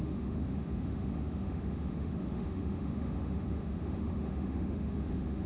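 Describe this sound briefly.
The four Wright R-3350 turbo-compound radial engines of a Lockheed C-121C Super Constellation running steadily together in a ground run, propellers turning, a loud, deep, unchanging drone.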